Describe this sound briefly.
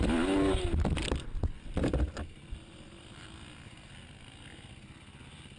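Motocross dirt bike engine revving on a dirt track.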